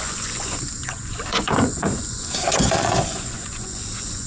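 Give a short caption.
Steady high-pitched drone of insects, crickets or cicadas, under a low outdoor rumble. Over it come several short knocks and clicks of gear being handled in a fishing boat.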